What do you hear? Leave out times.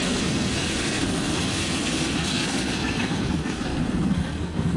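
Tail end of a freight train of gondola cars rolling past, steel wheels running on the rails.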